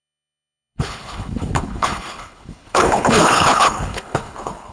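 About a second of silence, then thumps and knocks from a backyard trampoline and a basketball being bounced, with a louder rough stretch about three seconds in.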